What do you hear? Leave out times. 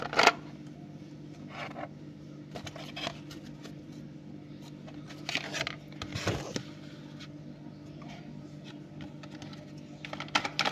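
A plastic blister pack being torn open from its cardboard backing by hand.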